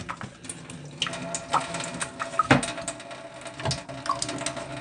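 Thin stream of water trickling from a PUR faucet-mount filter housing into a stainless steel sink as its top is unscrewed and the cartridge lifted out, with several light plastic clicks and knocks from the handling.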